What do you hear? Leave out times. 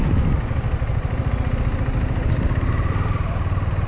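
KTM Duke 390's single-cylinder engine running steadily as the motorcycle rolls along slowly in traffic.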